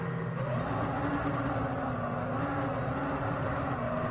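Battery-powered electric jet drive of a home-built jet kayak whining as it accelerates, its pitch rising about a second in and then holding steady, with water rushing and spraying along the hull.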